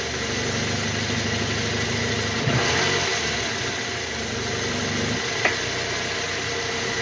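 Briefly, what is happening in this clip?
Toyota Harrier's 2AZ-FE 2.4-litre four-cylinder engine running in reverse gear with the AC on, freshly fitted with a new balancer shaft, without the rough 'krek' noise it had before.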